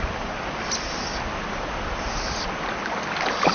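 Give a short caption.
Hooked trout splashing and thrashing at the lake surface as it is played on a fly rod.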